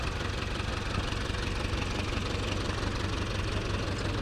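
Ursus C-360 tractor's turbocharged four-cylinder diesel idling steadily.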